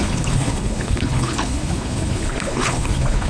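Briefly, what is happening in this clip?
Wind rumbling on the microphone while small waves lap and slap against the boat's hull, with scattered small splashes and ticks.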